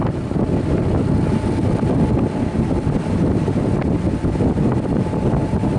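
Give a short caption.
Wind buffeting the microphone of a motorcycle-mounted camera, over the motorcycle running at a steady road speed.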